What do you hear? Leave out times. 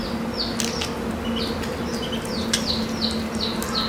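Ducklings peeping.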